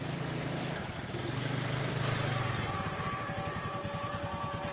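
A motor scooter's engine runs steadily, then idles with a regular low putter in the second half as the scooter pulls up and stops.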